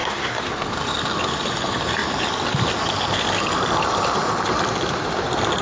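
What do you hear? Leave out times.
A live-steam garden-scale locomotive hissing steam as its train of wagons rolls along the track.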